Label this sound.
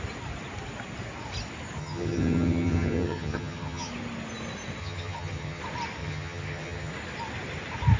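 animal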